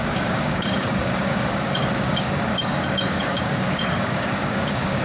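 Metal spanner and brass fittings clinking against the valve of an R744 (CO2) refrigerant cylinder as the filling set is unscrewed from it: about seven short, ringing clinks between a half and four and a half seconds in, over a steady hum.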